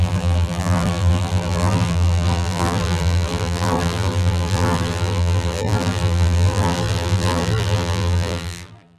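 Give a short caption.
A 350 Chevrolet small-block V8 on an engine stand, run without mufflers.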